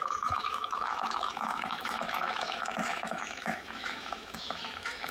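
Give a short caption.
Hot coffee poured from a vacuum flask into a glass cup.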